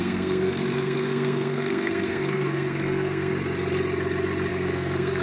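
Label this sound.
car engine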